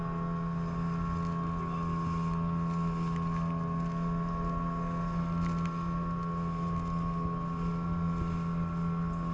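Motorboat engine running at a steady speed, a constant drone that holds the same pitch throughout.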